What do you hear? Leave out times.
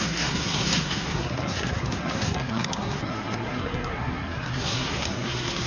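A steady low motor hum, with light rustling and crackling from the plants and handling.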